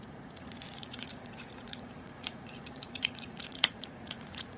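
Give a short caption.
Vintage Transformers G1 Hot Rod toy being transformed by hand.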